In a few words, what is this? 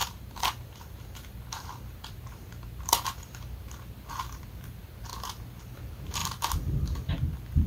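twisty puzzle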